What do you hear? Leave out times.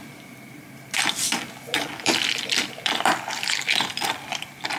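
Metal spoon clinking and scraping in a ceramic bowl of cereal and milk.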